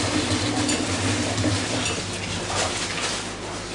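Home kitchen cooking sounds: a steady sizzling hiss of food in a pan, with a few clinks of utensils against pots and dishes.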